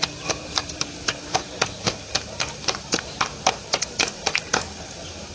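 Hands patting a cauliflower-stuffed paratha flat between the palms, soft slaps at about four a second.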